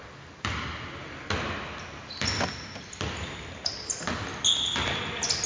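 A basketball being dribbled on an indoor court, bouncing about once a second and echoing in the hall. Short high squeaks of sneakers on the floor join in from about three and a half seconds in.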